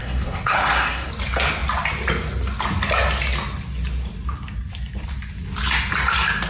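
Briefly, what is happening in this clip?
Water sloshing and splashing in a plastic tub in irregular bursts as hands wash a cat sitting in it.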